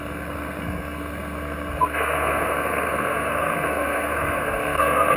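Shortwave receiver static on the 8992 kHz military HF channel between voice calls: a steady hiss with a faint low hum. About two seconds in, a click and the hiss jumps louder, as when another station keys up its carrier.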